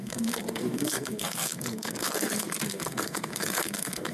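A 2012 SP Authentic football card pack wrapper being torn open and crumpled by hand, a dense run of crackling rustles.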